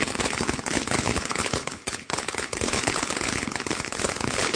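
Ground fountain firework spraying sparks, giving a dense, continuous crackle of rapid small pops, with a brief lull a little after one and a half seconds in.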